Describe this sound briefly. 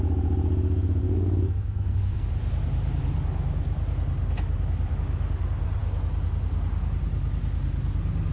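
Side-by-side UTV engine running steadily on the trail.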